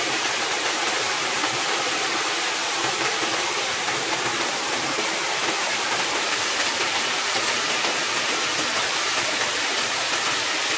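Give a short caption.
Water rushing steadily over a small rocky cascade in a forest stream.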